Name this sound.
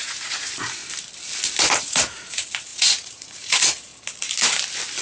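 plastic packaging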